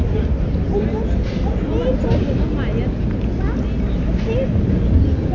berlin, john-foster-dulles-allee: haus der kulturen der welt, garten - the city, the country & me: garden of house of the cultures of the world
in the garden during a concert of giant sand at wassermusik festival
the city, the country & me: august 5, 2011
Berlin, Germany, 5 August, 21:24